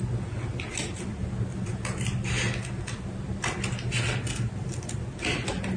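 Scissors cutting through thin cereal-box cardboard: faint, irregular snips about every second, with a sharper snip about five seconds in.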